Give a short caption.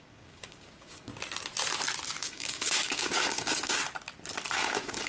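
Panini Ekstraklasa 2015/16 trading-card sachet being torn open by hand.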